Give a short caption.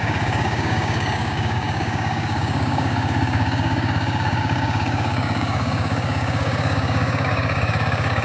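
Two-wheel power tiller's single-cylinder diesel engine running steadily under load as its rotary tiller churns through dry soil. Its pitch sweeps up and down a few times as the machine turns and passes.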